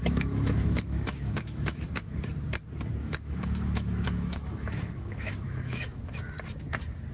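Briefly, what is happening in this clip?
Knife scraping scales off a red snapper on a wooden chopping block: a quick, irregular run of scratchy clicks.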